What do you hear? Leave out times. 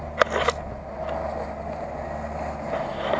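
Off-road 4x4's engine revving up and holding high, steady revs under load as it drives through deep muddy ruts.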